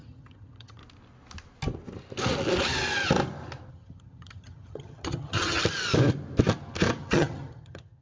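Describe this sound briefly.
Cordless impact driver hammering screws through a metal floor-drain flange into the plywood subfloor.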